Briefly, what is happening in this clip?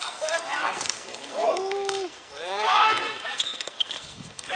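A futsal ball being kicked and bouncing on a hard court.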